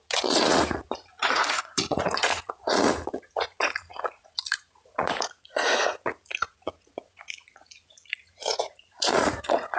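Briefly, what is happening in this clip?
Close-up chewing and slurping of chicken noodles (mie ayam): irregular wet mouth noises, with a few longer, louder slurps as strands of noodle are drawn in.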